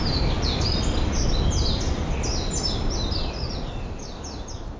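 Outdoor forest ambience: a bird singing a quick run of short, high, downward-slurred chirps over a steady low rumble, all fading out near the end.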